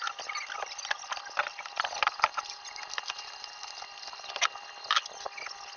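Quick, irregular plastic clicks, taps and rustles from the electric fan's wires and plastic stand being handled, mixed with small squeaky scrapes.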